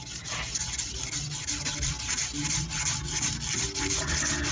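Fine-grit strip sandpaper dressed with Autosol metal polish being pulled back and forth by hand around the journal of a Tecumseh Snow King snowblower crankshaft, a rapid, even series of rasping strokes. The crank is being resurfaced to polish out grooves in the journal.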